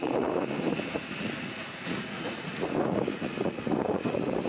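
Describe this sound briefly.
Paramotor engine and propeller droning overhead, as a faint steady whine under loud, uneven gusts of wind noise on the microphone.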